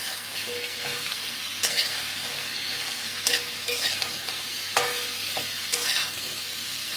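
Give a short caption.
Potato and pumpkin chunks sizzling steadily as they fry in a metal kadai.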